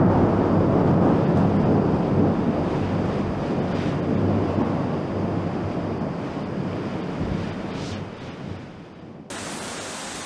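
Rolling thunder rumbling for several seconds and slowly fading, over a steady hiss of heavy rain. About nine and a half seconds in, the sound switches abruptly to a brighter, even rain hiss with two short low thumps.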